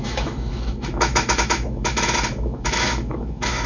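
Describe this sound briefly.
Water being chugged from a plastic gallon jug.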